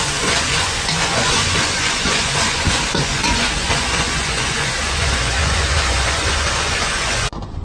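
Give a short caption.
Beef stir-frying in a hot wok, sizzling while a metal spatula scrapes and clacks against the pan.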